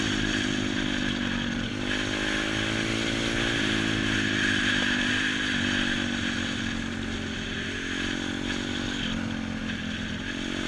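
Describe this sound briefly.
YX pit bike's small four-stroke engine being ridden, its pitch climbing and falling again and again with the throttle.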